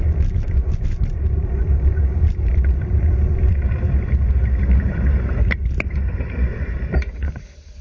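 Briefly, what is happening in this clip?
Wind buffeting the microphone of a bicycle-mounted action camera while riding, a heavy low rumble with tyre noise on asphalt and frequent small rattles and clicks.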